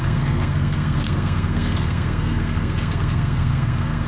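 A steady low mechanical hum with an even buzz, and a few faint clicks over it.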